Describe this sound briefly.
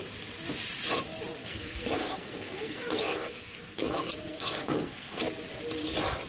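A spatula scraping and stirring instant noodles in a hot metal pan over a steady sizzle of frying.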